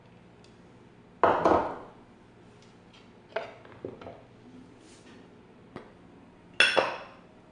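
A wooden spoon knocking and scraping against a glass jar and bowl as a golden liquid is scraped out of the jar. There are a few separate clusters of clinks and knocks; the loudest come about a second in and again about three-quarters of the way through.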